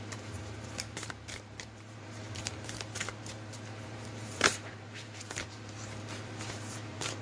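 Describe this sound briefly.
A deck of oracle cards being shuffled by hand: a quick run of soft card flicks and clicks.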